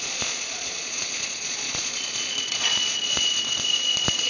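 Electric arc welding: the arc sizzles and crackles steadily with scattered sharp clicks. A steady high-pitched tone joins about halfway through.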